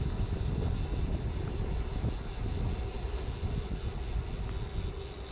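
Wind buffeting the microphone of a handlebar-mounted camera on a road bike moving at speed, a constant low rumble, with tyre and road noise from the wet pavement beneath. It eases slightly near the end as the bike slows for a junction.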